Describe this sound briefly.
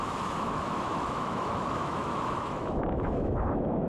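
Grade 3–4 whitewater rapids rushing steadily, with wind buffeting the microphone of a helmet-mounted GoPro.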